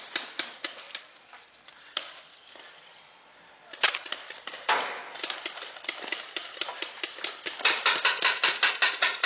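Paintball markers firing: quick strings of pops, a lull about a second in, two loud single shots near the middle, then a rapid string of about six shots a second near the end.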